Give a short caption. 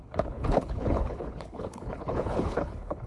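A stand-up paddleboard and paddle breaking through thin river ice.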